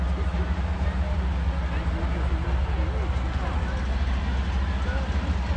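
Heavy vehicle engines running with a steady low rumble, under faint voices of people talking in a crowd.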